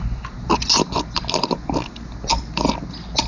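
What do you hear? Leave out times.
Ice cubes crunched between the teeth.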